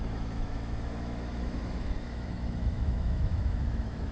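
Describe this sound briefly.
Triumph Tiger 800's three-cylinder engine under way.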